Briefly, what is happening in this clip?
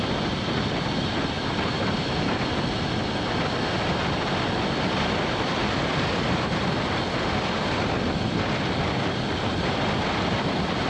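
Steady, loud wind noise across a GoPro Hero 9's microphone while riding a road bike at speed on asphalt, with tyre noise mixed in.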